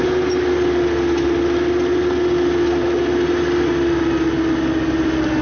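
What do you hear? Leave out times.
ASV RC100 compact track loader at high, steady throttle driving its Erskine ES2410XL snowblower attachment while it blows snow: a loud, even machine drone with a steady pitch.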